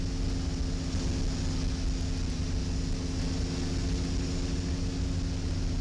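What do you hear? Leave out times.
DHC-6 Twin Otter's twin turboprop engines and propellers droning steadily, loud inside the cockpit on final approach, with a constant low propeller hum under rushing air noise.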